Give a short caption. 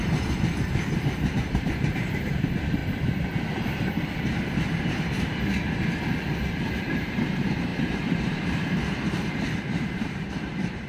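Freight train of tank cars hauled by a VL10U electric locomotive rolling past close by: wheels rumbling and clattering on the rails.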